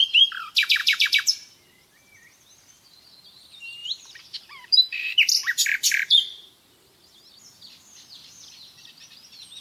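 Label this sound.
bird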